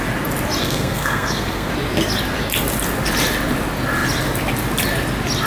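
Fingers mixing curry into rice on a steel plate: soft wet squishing with a couple of light clicks against the metal, and a louder burst near the end as a handful goes to the mouth.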